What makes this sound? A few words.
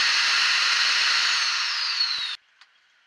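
table saw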